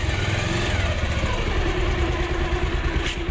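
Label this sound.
motorcycle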